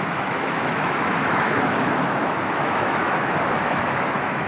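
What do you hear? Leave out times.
Freight train of multi-level autorack cars rolling steadily across a railway bridge overhead: an even, continuous noise of steel wheels on rail.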